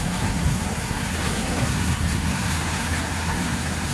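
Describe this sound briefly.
A small engine running steadily at an even pace, the motor of a ride-on miniature train locomotive.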